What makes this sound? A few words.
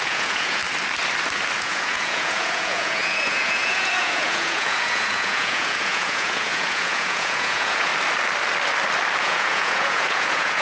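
applause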